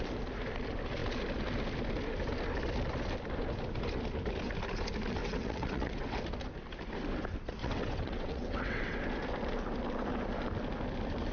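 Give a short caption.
Mountain bike riding down a dirt forest trail, heard from an on-bike camera: a steady rush of tyre and wind noise with frequent short knocks and rattles as the bike rolls over roots and bumps.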